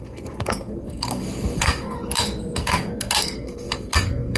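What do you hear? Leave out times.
Ceiling fan pull-chain switch being worked: a series of sharp, irregular clicks and ticks of the metal chain.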